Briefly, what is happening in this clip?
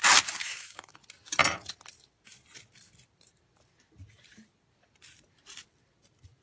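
A knife blade sawing through a block of green craft foam.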